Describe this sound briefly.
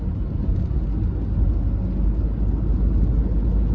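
Steady low rumble of a car driving on a wet road, heard from inside the cabin, with a softer wash of noise above it.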